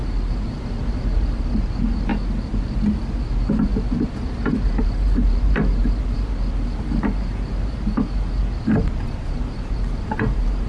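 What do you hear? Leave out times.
Painted cast-iron parts of a mechanical coin bank clicking and knocking lightly against each other as they are fitted together by hand.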